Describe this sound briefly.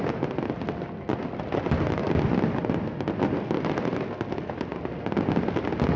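Aerial fireworks display: many shells bursting in quick succession, a dense, near-continuous run of overlapping bangs.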